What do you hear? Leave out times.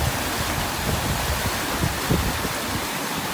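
Fast-flowing river rushing over rocks in a steady roar of water, with wind noise on the microphone.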